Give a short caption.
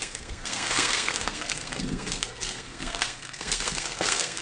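Foil trading-card pack wrappers crinkling and being crumpled by hand, in two spells.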